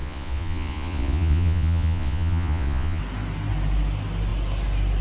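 A motor vehicle's engine rumbling low and steady, getting louder about half a second in.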